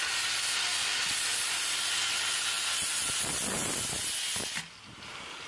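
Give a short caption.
Electric angle grinder with a foam-backed pad pressed against a rusty steel axe head to take off rust.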